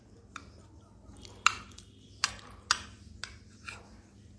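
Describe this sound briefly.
A metal spoon clinking against a small bowl while scooping soaked bread. It gives about nine sharp, irregular clinks, each ringing briefly.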